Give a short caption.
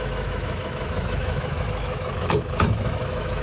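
Jeep engine running steadily, heard from inside the cabin while driving.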